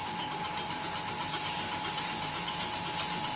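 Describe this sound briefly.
Diesel injection pump test bench running with a rotary distributor injection pump on test: a steady whine over an even hiss.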